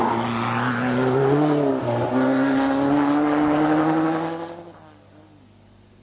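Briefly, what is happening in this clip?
Two rally car engines revving hard as the cars drive through tight tarmac bends, one after the other.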